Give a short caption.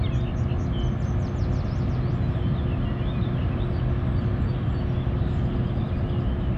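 Steady low rumble with a constant hum, unbroken at an even level, with birds chirping and trilling over it.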